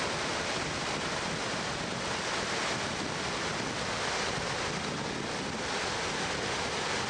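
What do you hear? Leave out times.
Stream water rushing down granite slabs and small cascades at a lake outlet, a loud, steady rush.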